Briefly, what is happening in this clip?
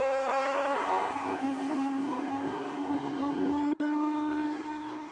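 VW Polo Coupe 16V race car's four-cylinder engine at full throttle, its pitch climbing hard.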